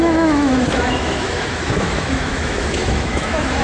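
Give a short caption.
Indistinct voices talking in short spells, with a few sharp clicks scattered between them over a steady low background rumble.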